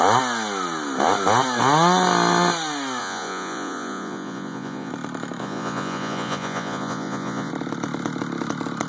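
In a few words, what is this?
chainsaw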